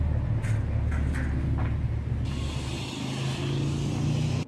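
Cadillac ATS-V's twin-turbo V6 running at low revs as the car pulls away, its note rising over the last two seconds with a loud hiss over it. The sound cuts off suddenly near the end.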